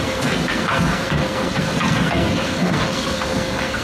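Two treadmills running, with a steady hiss and a faint steady whine from the belts and motors. Over it come irregular soft thuds from German Shepherds' paws stepping on the moving belts.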